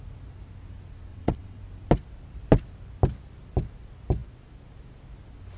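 Six dull knocks, evenly spaced a little over half a second apart, starting about one and a half seconds in.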